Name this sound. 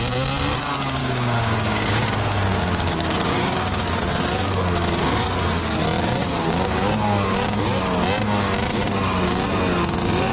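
motorcycle engine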